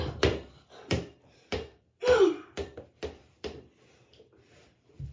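Indoor mini basketball play: a string of sharp thuds and knocks as the small ball strikes the door-mounted hoop, the door and the floor, the last few bounces coming closer together. A brief vocal exclamation comes about two seconds in.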